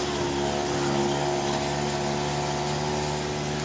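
Tourist road train's engine running at a steady drone.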